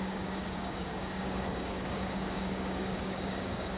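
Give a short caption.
Sulzer 6RTA62 two-stroke slow-speed marine diesel running at full speed, heard close by its VTR turbocharger: a loud, steady engine-room din with a constant low hum and faint high whine tones.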